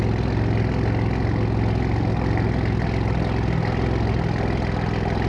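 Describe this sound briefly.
BMW M4's twin-turbo inline-six idling steadily through catless downpipes and a non-resonated AWE Track Edition exhaust, with a deep, even exhaust note.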